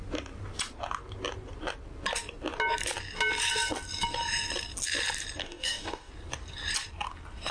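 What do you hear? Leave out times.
Raw basmati rice grains crunched and chewed close to the microphone, in a steady, rapid run of sharp crunches.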